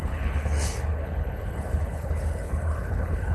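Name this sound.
rumble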